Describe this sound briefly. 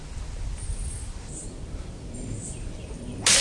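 1060 steel katana cutting dry bamboo poles.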